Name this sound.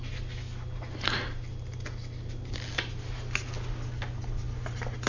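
sticker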